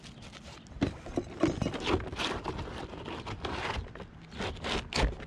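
A plastic roof box vent being shoved up under asphalt shingles: its flange scrapes, rustles and knocks irregularly against the gritty shingles as it is worked into place.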